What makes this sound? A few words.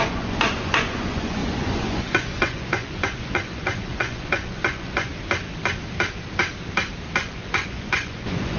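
tool strikes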